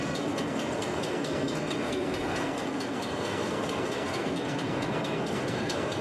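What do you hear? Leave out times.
Freight train's multilevel autorack cars rolling past close by: a loud steady rumble and rattle of steel wheels on rail, with a regular clicking and a thin steady high tone running through it.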